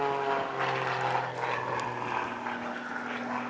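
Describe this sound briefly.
Eagle 580 aerobatic plane's 360-horsepower piston engine and propeller droning as it climbs steeply away, the pitch slowly falling.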